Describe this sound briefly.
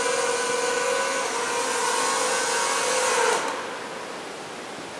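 Zerotech Dobby mini quadcopter's motors and propellers whining steadily in a hover.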